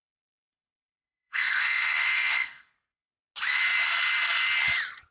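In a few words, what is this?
electric screwdriver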